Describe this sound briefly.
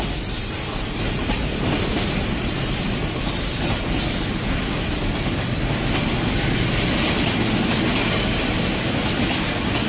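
Freight train of container flat wagons rolling past, its steel wheels clattering and squealing on the rails.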